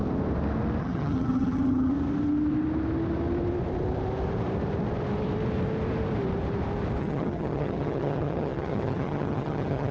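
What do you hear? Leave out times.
Inline-four superbike engines of a BMW S1000RR and a Yamaha R1 running side by side in a high gear, under heavy wind rush.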